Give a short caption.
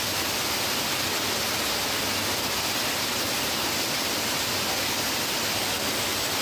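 Heavy rain falling steadily on foliage and roofs, with rainwater pouring off a roof edge.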